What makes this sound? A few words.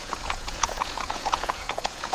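horse hooves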